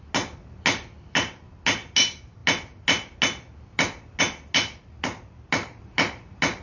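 Hand hammer striking a red-hot quarter-inch round rod on an anvil in a steady rhythm of a little over two blows a second, each blow with a short metallic ring. The rod's end is being forged square to draw out a taper point.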